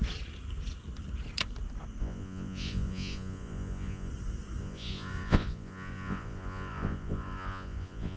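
A crow cawing about five times in quick succession in the second half. A single sharp click, the loudest sound, cuts in just after the first caw, and a couple of fainter clicks come earlier.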